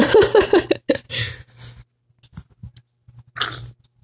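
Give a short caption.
A person bursting into stifled laughter.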